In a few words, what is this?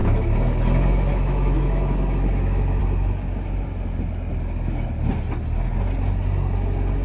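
backhoe loader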